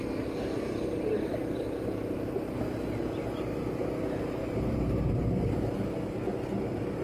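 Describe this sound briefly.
A steady engine hum over outdoor background noise.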